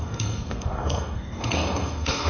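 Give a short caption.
A motorcycle key and keychain jangle and click as the key is worked into the ignition of a Kawasaki Ninja ZX-25R and turned.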